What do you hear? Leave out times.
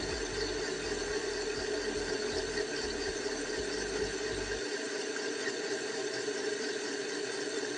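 Homemade CNC lathe turning cast iron: a steady whine of the spindle and drive motors with the tool cutting.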